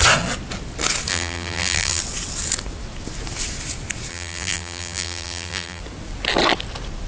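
Gloved hands handling a folded paper card from a phone box: short rustles and crinkles of the paper as it is lifted, opened and slid back, with one sharp click about two seconds in.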